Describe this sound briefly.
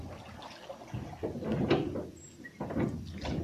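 Irregular knocks and clunks against a small boat's hull, with water moving around it and a few short squeaks.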